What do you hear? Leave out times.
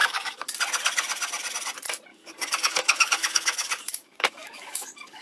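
Frame saw cutting a wooden block by hand.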